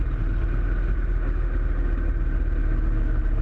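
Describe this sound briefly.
2013 Harley-Davidson Road King Classic's V-twin engine running at cruising speed, with wind buffeting the handlebar-mounted camera's microphone.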